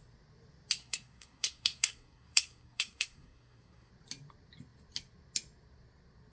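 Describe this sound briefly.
Two paintbrushes tapped together to flick watercolour spatter onto the paper.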